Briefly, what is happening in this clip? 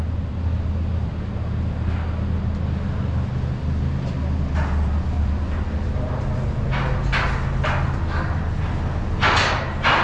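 Steady low machine hum, with a few short rushes of noise over it.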